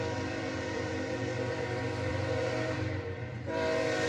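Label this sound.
freight train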